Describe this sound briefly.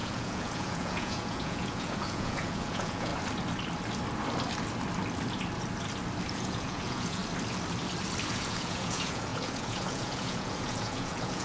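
Food sizzling in a hot pan, a steady hiss, with a few sharp clicks and knocks of utensils and a steady low hum underneath.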